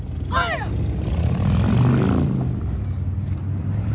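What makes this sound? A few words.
shout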